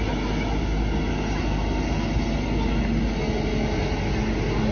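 Kobelco SK200 excavator's diesel engine running steadily as the boom and bucket dig into ditch mud, with one short sharp knock about two seconds in.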